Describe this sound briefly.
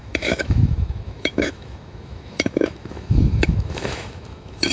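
Camp cookware and utensils being handled: a string of sharp clinks and taps, some with a brief metallic ring, between dull knocks from things being set down.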